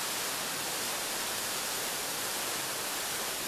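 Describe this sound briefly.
A shallow mountain stream running over rocks.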